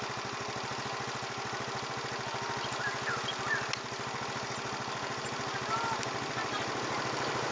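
An engine idling steadily, with an even, unchanging beat.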